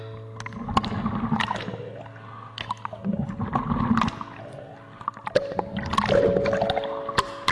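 Water sloshing and bubbling heard through an underwater camera, swelling every couple of seconds as limbs move, with many sharp clicks of bubbles and water against the housing. A steady low hum of tones runs underneath.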